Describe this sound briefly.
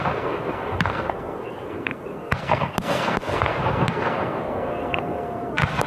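A fireworks display of 1.3G aerial shells and cakes: a steady run of sharp bursts and reports.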